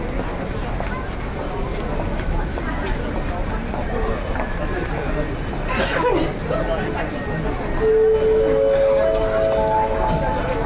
Taipei Main Station, Taiwan - Crowds
Very many people at the station, Very many people ready to participate in the protest
Zhongzheng District, Taipei City, Taiwan, 30 March, ~15:00